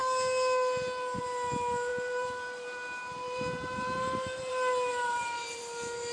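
Electric ducted fan of a Starmax F-35 RC model jet whining steadily in flight, one high pitch with overtones that dips slightly about five and a half seconds in.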